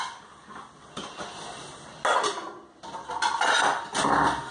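Metal pots and pans handled at a kitchen sink: a sharp clank about two seconds in, then a second or so of clattering and scraping near the end.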